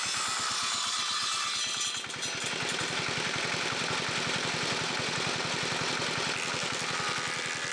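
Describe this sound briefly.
Homemade table saw's circular blade ripping a long wooden plank lengthwise, with the saw's motor running throughout. The cutting noise shifts in tone a few times as the board is pushed through.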